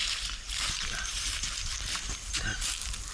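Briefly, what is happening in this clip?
Leaves and twigs rustling and crackling as a thin branch is pulled from a bush and stripped by hand.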